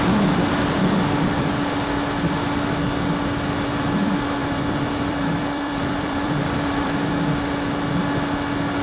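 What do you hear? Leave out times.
Model airplane's motor and propeller running at a steady high whine under power, recorded by the onboard camera with wind rushing and buffeting over the airframe.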